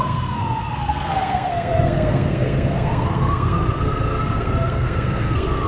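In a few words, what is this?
siren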